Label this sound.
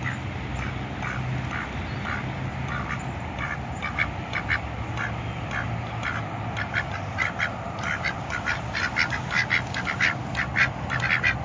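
duck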